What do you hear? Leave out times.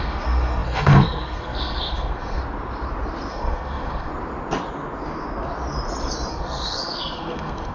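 Small garden birds chirping and singing in short phrases over a steady low background rumble.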